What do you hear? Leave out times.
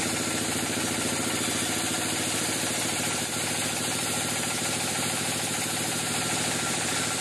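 Log band sawmill running steadily with its blade cutting lengthwise through a thick log: a loud, even machine sound with several steady tones and no pauses.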